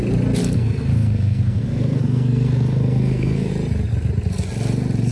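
A motor vehicle engine running close by, a steady low hum that changes about three and a half seconds in.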